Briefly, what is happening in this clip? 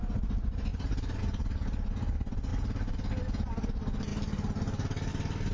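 Engine of a motorized outrigger boat (bangka) running steadily under way, with water rushing along the wooden hull.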